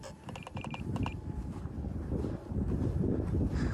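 Wind rumbling and buffeting on the microphone, with a few short high beeps about a second in.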